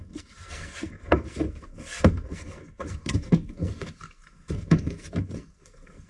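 Plastic C-pillar trim panel being pressed into place: a series of irregular knocks and clicks as its push-in clips snap in, the loudest about one and two seconds in, quieter near the end.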